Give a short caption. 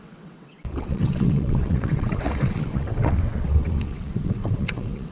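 Wind rumbling on the microphone, with scattered light knocks and clicks from the kayak and fishing gear.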